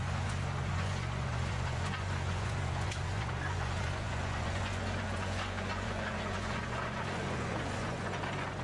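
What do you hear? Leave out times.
Vintage Bristol 25 crawler dozer's engine running steadily as the dozer works.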